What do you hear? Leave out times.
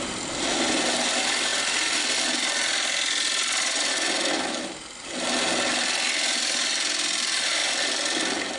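A turning tool cutting into the face of a pine disc spinning on a wood lathe, hollowing a small recess: a rough scraping hiss of wood being shaved, in several passes broken by brief pauses.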